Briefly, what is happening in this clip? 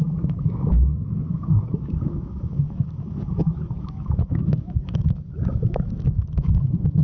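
Muffled underwater noise recorded by a camera in a waterproof housing: a steady deep rumble with many scattered clicks and knocks.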